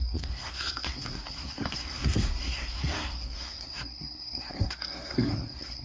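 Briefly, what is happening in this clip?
Cat eating dry kibble from a wooden dish: faint, irregular crunching with small clicks and knocks of food against the dish.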